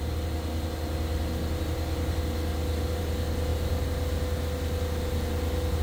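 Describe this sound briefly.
Supermarket refrigeration compressor rack running: a loud, steady machine hum with a steady tone over it.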